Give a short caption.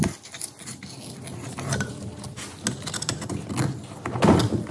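Screwdriver scraping and picking at a tractor cylinder head, a run of small irregular metallic clicks and scrapes.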